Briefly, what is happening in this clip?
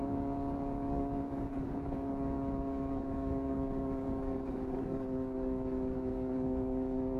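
Kawasaki Z900's inline-four engine, heard through its aftermarket exhaust, holding a steady drone as the bike cruises, over a constant rush of wind noise.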